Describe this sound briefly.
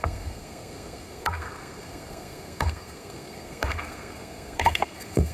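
Mora camp axe, a lightweight plastic-handled hatchet, chopping and splitting a small piece of firewood on a chopping block.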